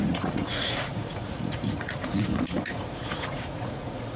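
Dog-training clicker clicked once, a quick sharp double click (press and release) about two and a half seconds in, marking a rewarded nose touch. Before it, a short breathy hiss and soft handling and rustling noises.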